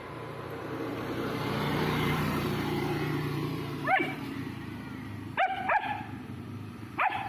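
Long-coat German Shepherd puppy barking at another dog: seven short, high barks from about three and a half seconds in, mostly in pairs. Before them a passing vehicle's rumble swells and fades.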